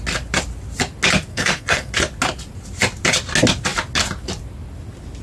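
A deck of oracle cards being shuffled by hand: a quick run of short card-against-card strokes, about four a second, that stops about four and a half seconds in.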